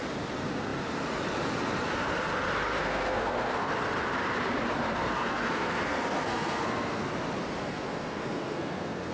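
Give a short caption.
Road traffic passing on the roadway beside the footpath: three vehicles go by, each swelling and fading as a swish of tyres.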